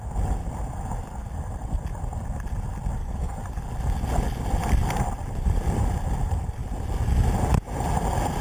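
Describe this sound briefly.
Skis sliding and carving over packed snow, with wind buffeting the microphone of a boot-mounted camera: a loud, steady low rumble and hiss that grows rougher and more uneven.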